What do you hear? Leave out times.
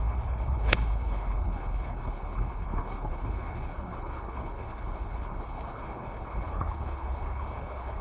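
Honma 7-iron striking a golf ball off the tee.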